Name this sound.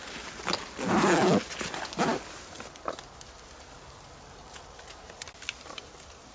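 dog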